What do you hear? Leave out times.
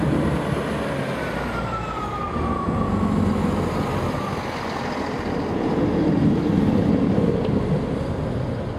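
Class 158 diesel multiple unit's underfloor diesel engines running as the train moves past close by.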